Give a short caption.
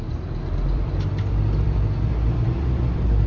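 Scania DC9 five-cylinder diesel engine of a Scania K280UB bus, heard from inside the passenger cabin while the bus is driven, running with a low steady rumble.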